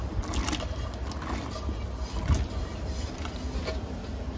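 Nixtamalized corn kernels dropped by hand into a pot of simmering pork broth, making a few small splashes, over a steady low rumble.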